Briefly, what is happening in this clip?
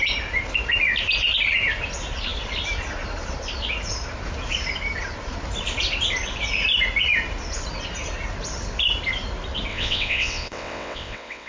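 Birds chirping in many quick, short high notes over a low steady hum.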